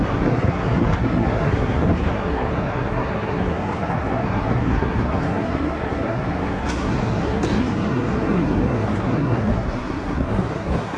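Jet airliner's engines rumbling steadily, with wind buffeting the microphone.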